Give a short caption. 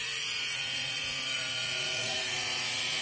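Angle grinder with a cutting disc running through the sheet-steel panel of a van's rear door: a steady high whine over hiss, its pitch wavering slightly as the disc loads up in the cut.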